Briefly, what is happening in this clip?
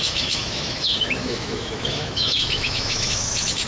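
A flock of European goldfinches twittering: many short, quick chirps.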